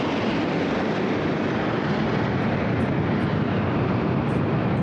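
Formation of fighter jets flying over, a loud, steady jet roar.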